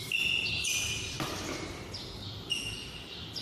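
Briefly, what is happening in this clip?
Badminton doubles rally.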